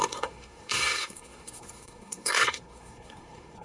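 Metal jewelry handled on a tabletop: brief rustles and clinks of chains and bangles, three short bursts with the sharpest clack about two and a half seconds in.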